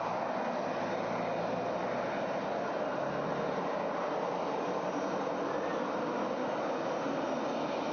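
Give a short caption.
Four PS-90A turbofan engines of an Ilyushin Il-76TD-90VD at take-off power on the take-off roll.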